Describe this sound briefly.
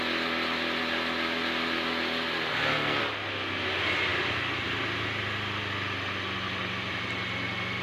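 Fuel-injected motorcycle engine running on injector cleaner fed from a pressurised canister. It revs up and down several times.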